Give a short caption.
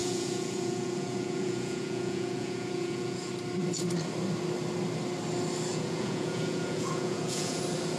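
Automatic tunnel car wash in operation: a steady machine hum with surges of water spray, and a few sharp knocks.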